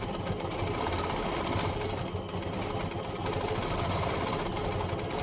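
Longarm quilting machine stitching steadily, a rapid even needle rhythm as it is guided through small free-motion circles.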